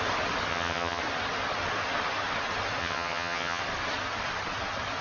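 Fish thrashing at the surface of a crowded tank in a feeding frenzy: a loud, steady rush of splashing water.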